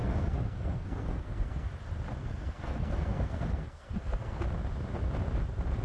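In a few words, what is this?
wind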